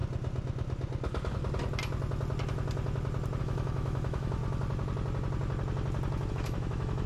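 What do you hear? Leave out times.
Walk-behind tiller's small engine running steadily, with scattered knocks and clatter of branches thrown onto its steel trailer bed.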